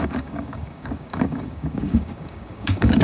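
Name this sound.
handling noise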